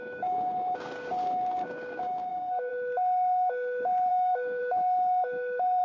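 Emergency vehicle's two-tone hi-lo siren, with a high note and a low note alternating, each held about half a second. It sounds as part of a tsunami evacuation alert and cuts off about five and a half seconds in.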